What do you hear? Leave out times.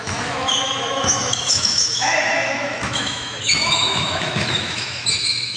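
Basketball game in a gym: a basketball bouncing on the hardwood floor, sneakers squeaking and players calling out, echoing in the hall.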